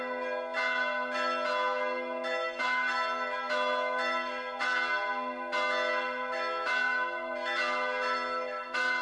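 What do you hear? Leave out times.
Church bells pealing: a quick, even run of strikes that ring on into one another, starting abruptly.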